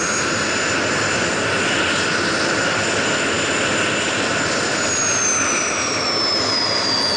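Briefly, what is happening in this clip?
Kawasaki T-4 jet trainer's twin F3 turbofan engines running with a high whine and a rushing roar.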